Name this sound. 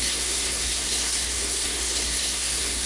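sizzling meat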